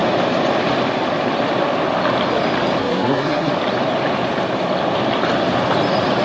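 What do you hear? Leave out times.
Inland motor barge under way: a steady rush of water along the hull together with engine noise, unchanging throughout.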